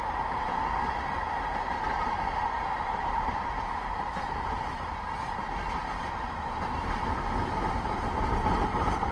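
Portland and Western freight train rolling past close by: the steel wheels of covered hopper cars on the rails make a steady rumble with a steady ringing tone over it. It is loudest near the end as the locomotive goes by, then starts to fade.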